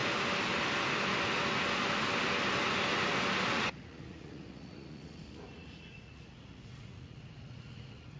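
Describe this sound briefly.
Car wash machinery running.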